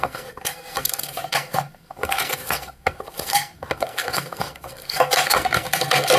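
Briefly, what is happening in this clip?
Plastic clicking and rattling as the clear dust container of a Bosch BKS4043 handheld vacuum is handled over a ceramic sink.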